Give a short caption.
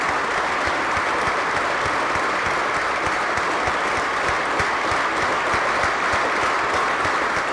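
A large crowd giving a standing ovation.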